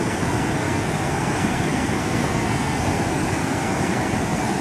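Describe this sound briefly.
Floodwater pouring through the open spillway gates of a large concrete dam and crashing down the spillway: a steady, unbroken rush of water.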